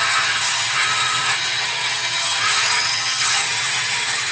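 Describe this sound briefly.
Electric servo and winch motors of a radio-controlled toy cable backhoe whining and grinding in short runs as its cables raise and swing the bucket, the pitch rising and falling with each move.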